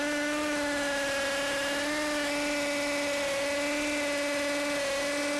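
Cordless three-function drill hammer-drilling into a concrete block with a masonry bit: a loud, steady, high-pitched buzz, dipping briefly in pitch near the end.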